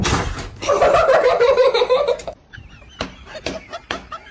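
A sudden sharp clack, then a loud burst of sound lasting about a second and a half. After a brief hush, a person is snickering, with several sharp clicks.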